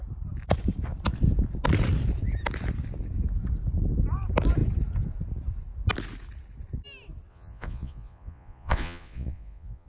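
Handheld fireworks firing: a string of sharp pops at irregular intervals of one to two seconds, with two short whistles midway, one rising and one falling.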